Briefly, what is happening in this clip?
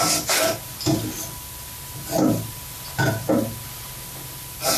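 Pencil drawing straight lines along a square on a wooden 4x4: a handful of short, faint scratchy strokes.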